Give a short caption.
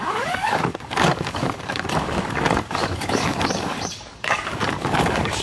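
Knife shaving a stick of firewood into a feather stick.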